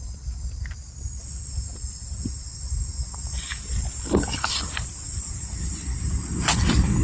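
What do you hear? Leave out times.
A steady, high insect drone from the surrounding forest, with scattered rustles and a few sharp clicks.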